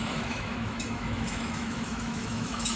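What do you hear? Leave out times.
Automatic chain link fence weaving machine running: a steady motor hum.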